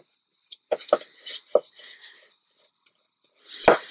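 Flat brush spreading glue over the side of a box: soft scratchy brushing with a few light taps. There is a sharper knock just before the end.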